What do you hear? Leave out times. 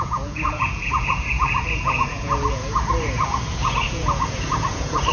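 Outdoor animal calls.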